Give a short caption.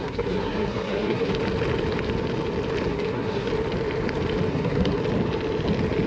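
Gravel bike tyres rolling over a loose gravel track, a steady crunching rattle with wind on the microphone and a steady hum running underneath.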